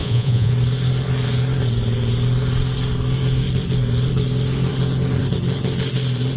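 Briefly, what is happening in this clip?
Ford pulling tractors' diesel engines running hard under load on the weight sled.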